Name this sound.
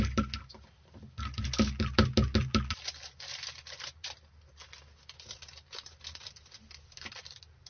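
lint roller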